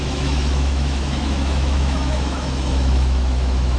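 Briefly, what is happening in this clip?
City street ambience: a steady low rumble, from traffic or wind on the camera microphone, under the voices of passers-by.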